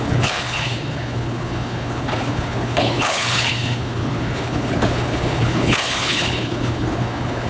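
Cordless impact tool run in three short bursts, each under a second, unfastening bolts on the top of a vertical hollow shaft electric motor as it is taken apart. A steady low shop hum runs underneath.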